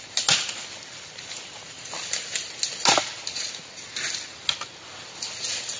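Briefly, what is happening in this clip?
Machete chopping and trimming a green sapling pole: a series of sharp, short knocks.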